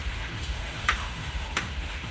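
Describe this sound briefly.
A metal spoon clinking against a glass bowl and a plate.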